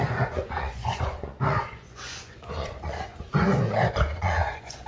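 Adult golden retriever growling in several short, deep bouts while play-wrestling a puppy. This is play growling, not aggression.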